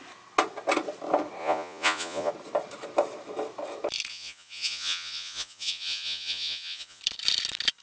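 Light metallic clicks and rattles as small screws are taken out of the side of a vintage test instrument's aluminium chassis by hand, starting about half a second in and turning brighter and higher about halfway through.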